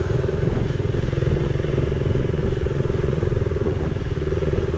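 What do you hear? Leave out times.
Motorcycle engine running at a steady pitch while riding at an even cruising speed, heard from on the rider's own bike, with road and wind noise mixed in.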